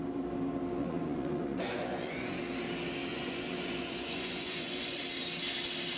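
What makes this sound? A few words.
miter saw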